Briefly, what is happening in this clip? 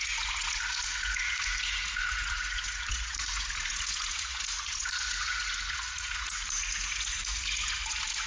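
Water drops falling into water: many irregular drips, some ringing as short plinks at a few different pitches.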